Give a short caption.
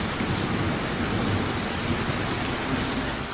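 Steady rain falling on a wet city street, an even hiss of drops on pavement.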